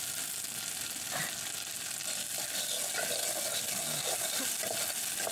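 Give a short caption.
Food sizzling and frying in a blackened pot over a wood fire, stirred with a metal ladle: a steady sizzle with many short scrapes and clinks of the ladle against the pot.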